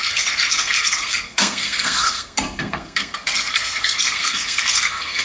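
A spoon stirring and scraping through thick cheese sauce in a stainless-steel frying pan, with a couple of sharper clinks of the spoon against the pan. The scraping stops abruptly near the end.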